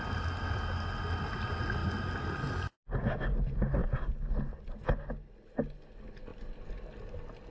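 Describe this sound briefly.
Underwater sound.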